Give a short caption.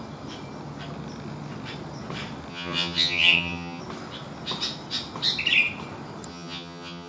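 Sooty-headed bulbul singing.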